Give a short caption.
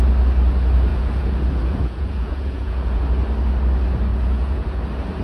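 A First Fleet class ferry's MTU Series 60 diesel engines running underway: a steady low drone with faint engine tones, under the wash of water and wind buffeting the microphone on the open deck.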